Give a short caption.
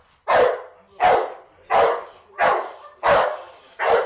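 Dog barking at a decoy in protection training.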